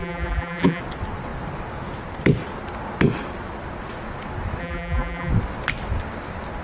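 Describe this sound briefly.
Wood being chopped: six sharp strikes at uneven intervals, with a few low thuds shortly before the last one.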